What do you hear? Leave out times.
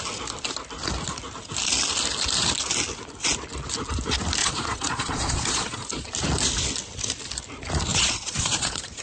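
A small hand rake's metal tines scratching through forest litter and soil in short, irregular strokes, crackling dry fir needles and twigs as the ground is raked back to uncover a buried truffle.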